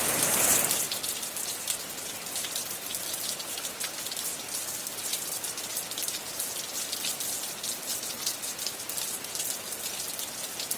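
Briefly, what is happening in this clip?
Rain falling steadily.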